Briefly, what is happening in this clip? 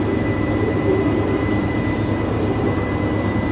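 Dynamic balancing machine spinning a Mitsubishi 4G63 crankshaft on its rollers.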